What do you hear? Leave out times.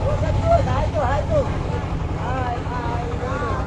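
Steady low drone of a river boat's engine running.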